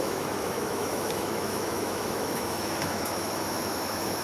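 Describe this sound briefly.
Green curry simmering in a pan: a steady bubbling hiss with a few small pops, and a faint steady high whine over it.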